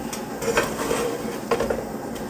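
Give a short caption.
Metal spatula clinking and scraping against a frying pan while pancakes are lifted, a few sharp separate clinks.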